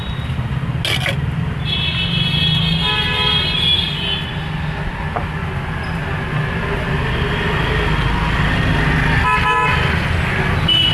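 Street traffic running with a steady low rumble, and vehicle horns sounding over it: a longer horn from about one and a half seconds in and a short, louder toot near the end. A single sharp knock about half a second in.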